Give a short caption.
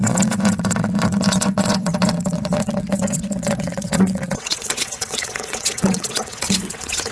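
Freshly pressed apple juice pouring in a thin stream from a fruit press's stainless steel spigot into a plastic bucket, with a steady splashing trickle and many small drips.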